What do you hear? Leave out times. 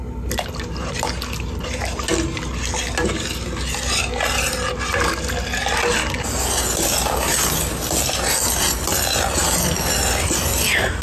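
Metal spoon stirring coconut milk in a stainless steel pot, the liquid swishing.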